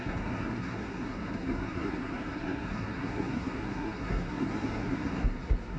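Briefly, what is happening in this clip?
ATV engine running at speed, ridden across sand, easing off briefly a few times.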